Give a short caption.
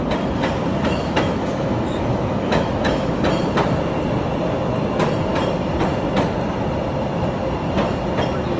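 CTA 'L' rapid transit train running over an elevated steel structure, with a steady rumble of wheels on rail and steel.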